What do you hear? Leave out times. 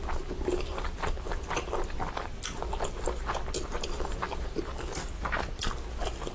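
Close-miked eating of chewy garaetteok rice cakes and cabbage kimchi: irregular wet chewing clicks, smacks and crunches. A low steady hum runs underneath.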